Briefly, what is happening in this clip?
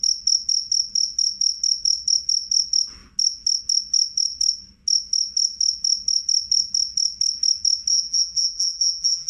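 Male black field cricket calling with its wings raised: a loud, high-pitched trill made of a fast, even run of chirps.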